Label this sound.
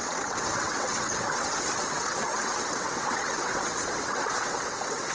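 creek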